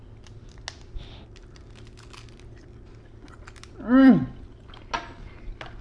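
Close-up eating sounds of king crab legs: small clicks and cracks of shell being picked apart, with chewing, busier in the second half. About four seconds in, one brief vocal sound of enjoyment rises and falls in pitch.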